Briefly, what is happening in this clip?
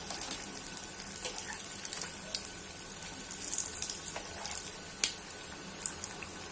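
Batata vadas deep-frying in hot oil in an aluminium kadhai, a steady high sizzling hiss, as they turn golden and crisp. A few sharp clicks are heard as a slotted spoon turns them in the pan.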